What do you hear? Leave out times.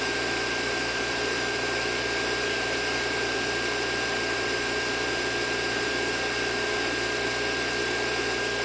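Small homemade DC motor, belt-driving a mini water pump, starting as its wires are connected.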